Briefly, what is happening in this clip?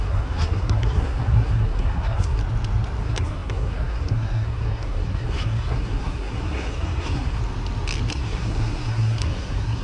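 Steady low rumble and hum of a slowly moving vehicle rolling over asphalt.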